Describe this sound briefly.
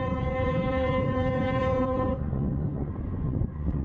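Ship's horn sounding three blasts: a short one, a longer one.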